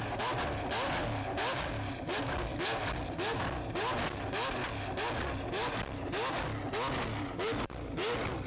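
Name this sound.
car exhaust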